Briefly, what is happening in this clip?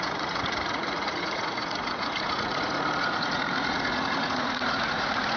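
HDX T9.8 two-stroke outboard motor running at low throttle at a distance.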